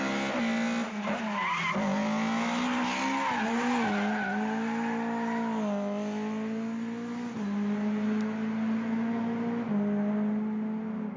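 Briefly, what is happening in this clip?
Lada VFTS rally car's four-cylinder engine revving hard through a twisty stage. The pitch rises and falls over and over as the driver accelerates, lifts and shifts between bends.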